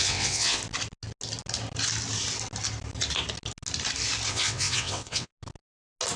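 Slime being squeezed and pulled between the hands: faint, irregular sticky crackles and clicks. The sound cuts out briefly about five and a half seconds in.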